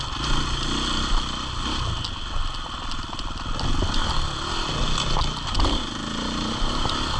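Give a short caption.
KTM enduro motorcycle ridden along a dirt trail, its engine revving up and easing off with the throttle, with clatter from the bike over rough ground.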